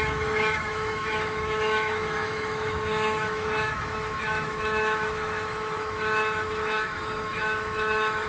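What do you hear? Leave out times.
Multi-spindle 4th-axis CNC router carving rotating wooden balusters: the spindle motors run with a steady whine while the router bits cut into the wood with an uneven rasping noise.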